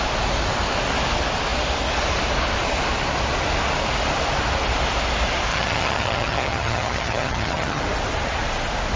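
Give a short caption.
Rain and traffic on a wet city street: a steady hiss of tyres on the wet road.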